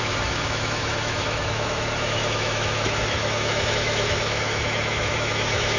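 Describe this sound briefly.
Fiat Brava's 1.6-litre four-cylinder petrol engine (182B6000) idling steadily.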